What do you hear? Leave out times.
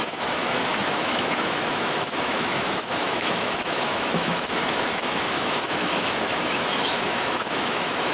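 A cricket chirping.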